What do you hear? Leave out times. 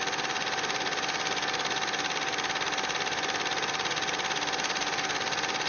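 Steady mechanical whirr with a constant high hum through it, running evenly without change.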